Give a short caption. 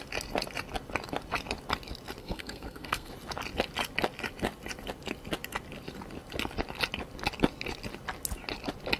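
Close-miked chewing of spicy stir-fried pork cartilage, with a steady run of wet crackles and crunches as the gristle is bitten through.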